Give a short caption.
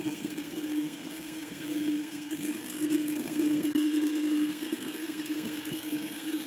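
Wood lathe spinning a wooden vase blank while a hand-held turning tool cuts into it.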